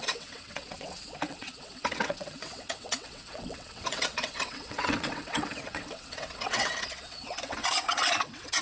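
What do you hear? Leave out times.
Ceramic bowls clinking and knocking against each other and a plastic basket and bucket as dishes are washed by hand, with water splashing.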